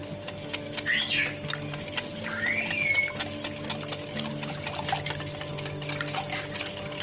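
A fork whisking a runny yogurt-and-oil spice marinade in a glass bowl, clicking rapidly and steadily against the glass.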